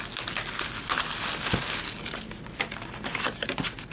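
Plastic shrink-wrap on a cardboard trading-card box crinkling and tearing as it is stripped off by hand. Quick crackles run throughout, with a longer, hissier tear about a second in.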